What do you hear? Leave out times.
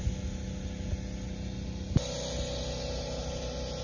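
Eastwood Concours LT100 HVLP gravity-feed spray gun hissing steadily as it sprays paint.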